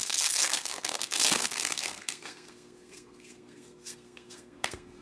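Foil wrapper of a Topps baseball card pack crinkling and tearing as it is ripped open by hand, for about two seconds. Then it goes much quieter, with a few light clicks from the stack of cards being handled.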